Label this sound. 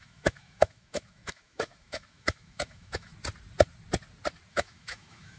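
chopping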